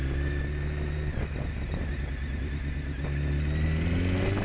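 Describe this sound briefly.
1998 Honda CBR900RR Fireblade's inline-four engine heard from on board.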